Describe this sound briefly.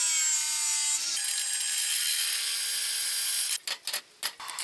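A few metal clinks.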